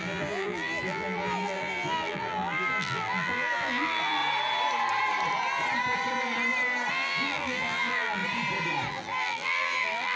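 A large crowd of spectators shouting and cheering, many high-pitched voices overlapping, with children's voices among them.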